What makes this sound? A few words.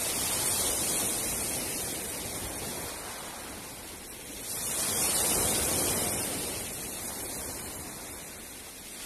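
sea waves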